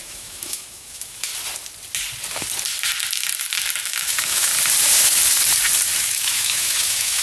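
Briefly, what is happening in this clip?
A felled tree going over.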